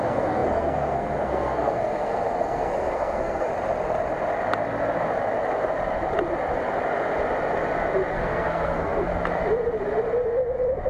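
Nissan Patrol SUV's engine running under load as it drives through deep mud and water, with spray splashing off the tyres.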